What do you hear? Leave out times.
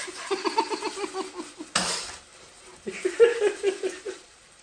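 People laughing hard in two runs of quick ha-ha pulses.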